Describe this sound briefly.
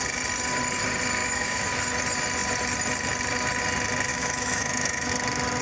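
Bruce SGV-200 hydraulic vibratory pile hammer running on a steel sheet pile: a steady, even machine noise with no let-up.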